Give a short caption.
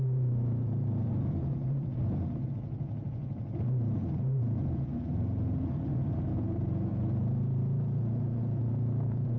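Motorcycle engine under way, picked up from the rider's own bike.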